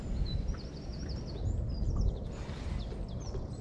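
A small songbird singing: runs of quick, high chirping notes, over a steady low rumble of outdoor noise.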